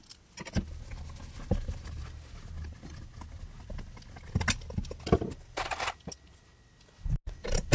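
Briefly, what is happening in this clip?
Screws being turned in by hand with a long screwdriver through an aluminum angle rail into plywood.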